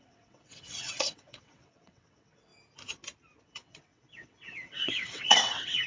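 Steel spoon scraping and clinking against a steel plate as pulao is pushed off onto a banana leaf: a scrape about half a second in, a few light clicks, then a louder bout of scraping with short high squeaks and one sharp clink.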